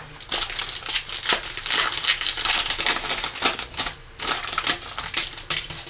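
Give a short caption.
Foil wrapper of a Select football trading-card pack crinkling as gloved hands work it open and slide the cards out.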